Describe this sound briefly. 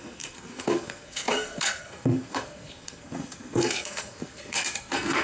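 Steel tire levers clinking and clanking against the rim of a spoked motorcycle wheel as the old front tire is levered off its bead: about a dozen irregular metallic strikes, several ringing briefly.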